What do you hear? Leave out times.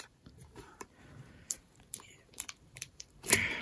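Plastic-wrapped metal collector's tin being handled.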